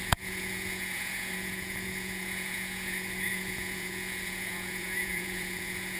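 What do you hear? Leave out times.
Motorboat engine running at a steady speed while towing a water-skier, a constant low hum over the hiss of rushing water and wake spray. Three sharp taps.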